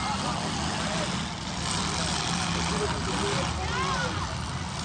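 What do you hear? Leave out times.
Engines of several full-size demolition derby cars running and revving at once, a steady loud drone with pitch rising and falling, mixed with voices.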